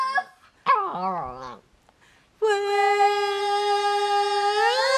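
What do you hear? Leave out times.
Toy poodle howling along with a girl's singing.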